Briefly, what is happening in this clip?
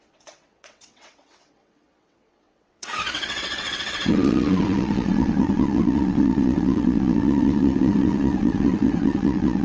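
A few light clicks.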